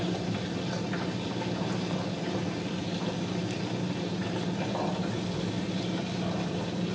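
Cats purring: a steady low rumble that does not let up.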